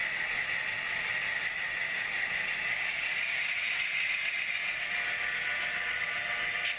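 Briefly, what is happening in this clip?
Sound-equipped HO-scale model diesel locomotives running, their onboard decoders (Tsunami sound) playing diesel engine sound through small speakers.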